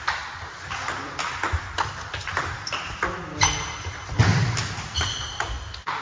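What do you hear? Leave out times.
Table tennis rallies: the ball clicking sharply back and forth off the rackets and the table in quick succession, with short breaks between points.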